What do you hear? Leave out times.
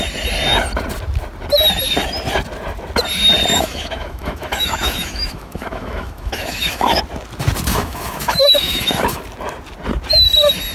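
Flat-coated retriever calling over and over in short, high-pitched whines and yelps, about a dozen in all, demanding that a snowball be thrown.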